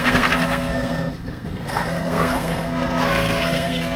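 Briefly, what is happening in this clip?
Pressure washer's engine running at a steady pitch, driving a wet sandblasting kit, with on-and-off hissing spray as the water and sand stream is fired.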